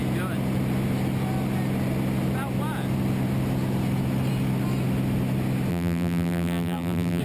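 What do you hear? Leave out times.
Light single-engine plane's piston engine and propeller droning steadily at climb power, heard from inside the cabin.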